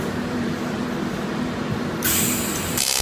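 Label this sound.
welding arc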